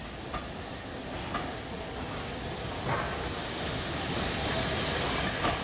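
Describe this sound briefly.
Steam-hauled train departing past close by.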